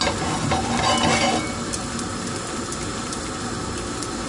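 A stuffed puff-pastry parcel frying gently in butter and oil in a pan over lowered heat, with a quiet steady sizzle. A spatula pressing it down taps against the pan a few times in the first second and a half.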